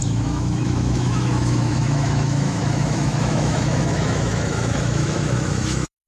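A steady low engine hum, as of a motor vehicle running nearby. It breaks off in a brief dropout near the end.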